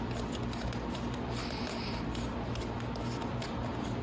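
Gloved hands unscrewing the threaded top cap of a Nibbi carburetor: scattered faint clicks and rubbing of glove on metal, over a steady low hum.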